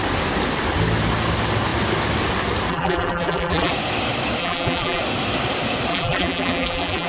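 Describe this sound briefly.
Mountain stream rushing and splashing in small cascades between boulders, a steady rush of white water.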